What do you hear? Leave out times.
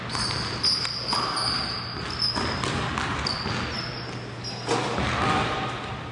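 Basketballs bouncing on a hardwood gym floor, with many short, high sneaker squeaks and a steady low hum.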